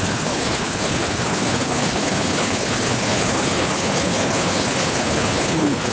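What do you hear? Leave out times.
Waterfall water rushing: a steady, even roar with no breaks.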